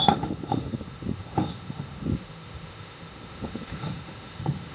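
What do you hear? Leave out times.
A torque wrench clicking on the wheel-spacer nuts.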